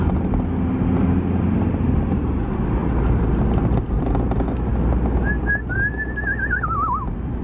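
Steady engine and road rumble inside a van's cab at cruising speed on a wet road. Near the end, someone whistles a short phrase, wavering and then sliding down in pitch.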